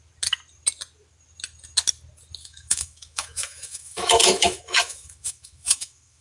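Light plastic clicks and taps of a smartwatch being handled with its back open and battery pressed into place, with a louder clatter about four seconds in as the plastic back cover is picked up from the table.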